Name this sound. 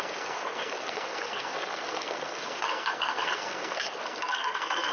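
stream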